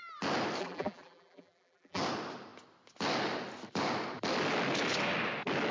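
Six loud gunshots in quick, uneven succession, each with a long echoing decay.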